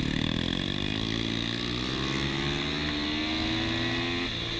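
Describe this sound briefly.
Kawasaki KLX110 mini bike's single-cylinder four-stroke engine, fitted with a 143 cc big-bore kit, ridden hard on track: the revs climb and drop off again and again as it accelerates out of corners and backs off into them.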